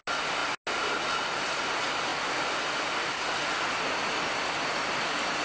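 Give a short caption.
Steady, noisy hum of packaging-line machinery and conveyors running in a factory hall, with faint steady tones in it. The sound cuts out for an instant several times.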